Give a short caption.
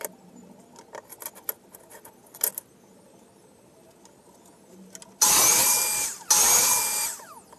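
Cordless power drill running in about eight short bursts, each with a steady motor whine.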